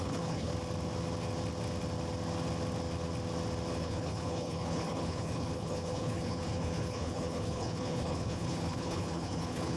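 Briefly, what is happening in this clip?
Cessna 150's Continental O-200 four-cylinder engine and propeller running at a constant setting: a steady drone that holds the same pitch and loudness throughout.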